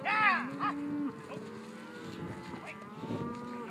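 A herd of cattle lowing, with many overlapping moos and a louder, higher bawl about a third of a second in.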